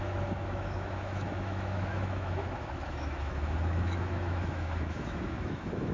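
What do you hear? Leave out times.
Heavy diesel engines of a dump truck and a crawler bulldozer running in a steady drone while the truck's hydraulic tipper body raises to dump a load of dirt.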